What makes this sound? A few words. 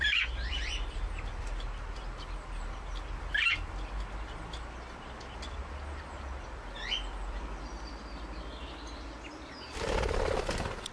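budgerigar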